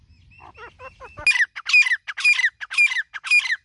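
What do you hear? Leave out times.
Irani teetar (partridge) calling: a long run of quick repeated notes.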